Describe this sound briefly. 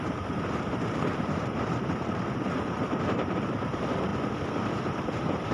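Steady noise of a road vehicle under way: engine and road noise with rushing air, and a faint steady high tone running through it.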